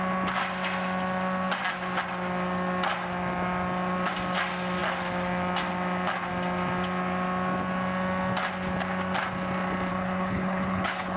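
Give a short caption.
Tractor-driven farm waste pulverizer running at a steady speed, with a constant hum and whine from its rotor and the tractor's diesel engine. Irregular sharp cracks and snaps come through as coconut palm fronds are chopped and the shredded fibre is blown out.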